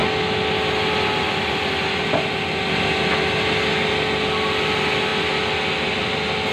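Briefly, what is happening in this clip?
Sawmill band saw running under its electric motor with a steady hum while timber is fed through it, the blade cutting wood with a continuous rasp.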